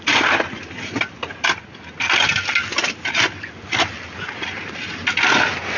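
Metal shovel digging and scraping into dry, stony dirt, in irregular strokes: several longer scrapes between short sharp knocks of the blade on grit and stones.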